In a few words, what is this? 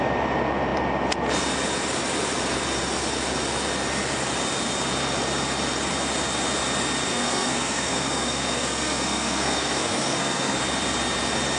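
aircraft engine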